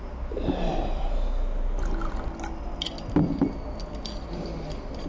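Liquid poured from a small bottle into a drinking glass, with a few small clicks of glass and one sharp knock a little past halfway.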